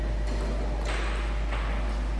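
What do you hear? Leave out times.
A table tennis ball clicking off paddles and the table in a slow, uneven rally, about five light hits, over a steady low hum.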